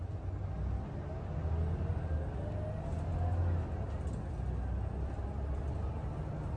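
Scania L94UB city bus heard from inside the cabin, its engine growing louder as the bus accelerates. A whine rises in pitch over a low rumble about one to three seconds in, then the engine runs steadily.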